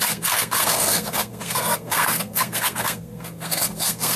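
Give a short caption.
Epoxy resin being spread over a stretched painting canvas by hand.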